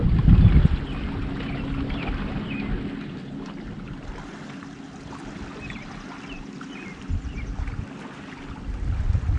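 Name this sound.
boat on water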